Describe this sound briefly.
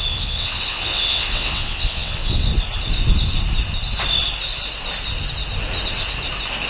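Wind buffeting an outdoor microphone in gusts.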